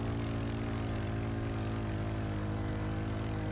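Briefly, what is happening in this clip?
Suzuki King Quad 300 ATV's single-cylinder four-stroke engine running at a steady pitch while the quad is ridden along.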